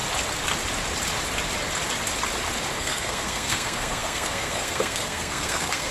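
Heavy rain falling steadily, a constant hiss with scattered sharper drop hits.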